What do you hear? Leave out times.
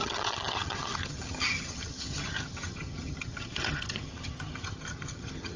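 Mother cat purring while her kittens nurse, a steady low purr.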